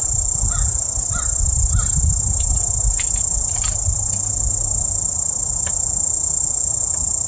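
Steady high-pitched drone of insects singing in the trees, over a low rumble. A few light knocks come about two and a half to three and a half seconds in as the wooden trap frame is handled.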